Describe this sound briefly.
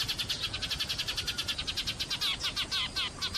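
A flock of sparrows chirping in a dense, unbroken chatter of rapid, overlapping high chirps: the flock-gathering call used as a lure to draw sparrows in.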